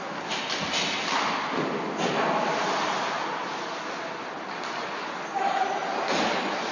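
Game sounds in a large hall: a steady background din broken by several sharp knocks and thuds, typical of sticks and a ball or puck striking each other and the boards.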